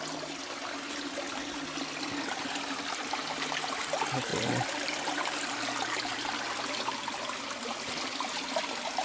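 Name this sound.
stream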